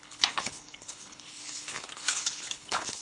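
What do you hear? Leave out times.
Pages of a thin paperback picture book being turned one after another: repeated short paper rustles and flaps.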